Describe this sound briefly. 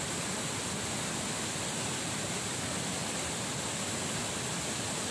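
Loud, steady rush of a river in flood: fast, muddy floodwater pouring over its banks.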